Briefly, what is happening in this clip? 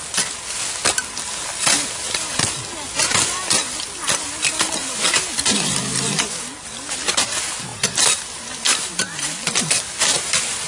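Hand sickles cutting henna stems.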